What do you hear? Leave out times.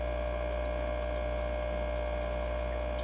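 Aquarium filter running: a steady motor hum with water trickling and splashing.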